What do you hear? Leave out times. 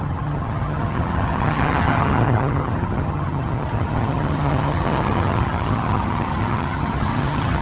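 Road traffic on a town street.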